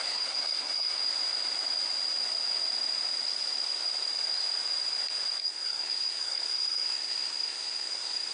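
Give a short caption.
A steady high-pitched insect drone over the faint running noise of a distant train.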